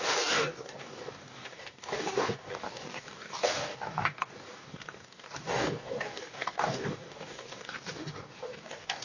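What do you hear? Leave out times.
Soft gym chalk blocks and powder being crushed and squeezed by hand, crumbling and crunching.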